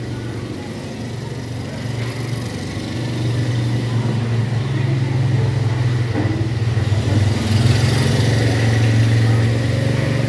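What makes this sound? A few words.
vehicle engine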